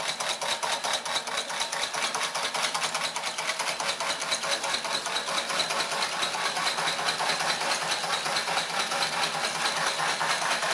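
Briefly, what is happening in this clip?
A salvaged vacuum-cleaner motor belt-driving a homemade wort pump, together with the burner's air blower, switching on at once and running steadily with a fast, even flutter.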